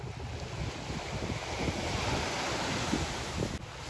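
Small sea waves washing onto a sandy beach, with wind buffeting the microphone in gusts; the sound dips briefly near the end.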